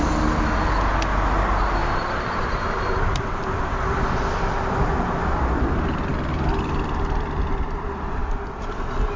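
Wind rushing over the microphone of a moving e-bike, over the steady noise of car traffic passing on the road alongside. A steady hum runs underneath, and two brief clicks come about two seconds apart.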